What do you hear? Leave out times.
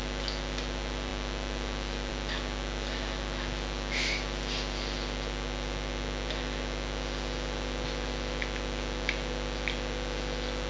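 Steady electrical mains hum, a stack of unchanging tones, with a few faint ticks now and then.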